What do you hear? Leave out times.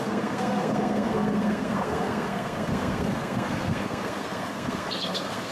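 Engine of a parked Toyota van ambulance idling steadily, with a few short high chirps now and then.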